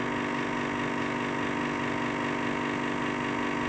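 Steady mechanical hum of a running motor, even in pitch and level throughout.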